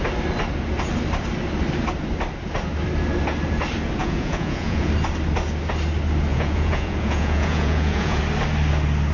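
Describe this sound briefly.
Taksaka express passenger coaches rolling past at close range as the train pulls out, wheels clattering over the rail joints with many irregular clicks.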